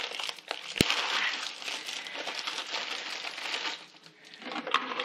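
Plastic wrapper of a package of gingersnap cookies crinkling and crackling as a stack of cookies is pulled out, with one sharp click about half a second in and a brief lull near the end.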